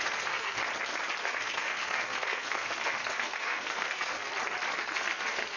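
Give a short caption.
Audience applauding: dense, steady clapping with no let-up.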